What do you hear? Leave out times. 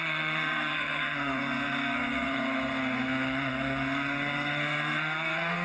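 Yamaha YZ85 two-stroke single-cylinder engine in a Honda RS125 road-race bike, running under power at a steady, slowly rising pitch through a long corner.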